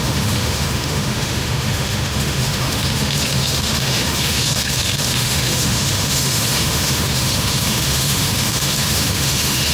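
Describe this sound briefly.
Battered chicken pieces deep-frying in a pan of hot oil.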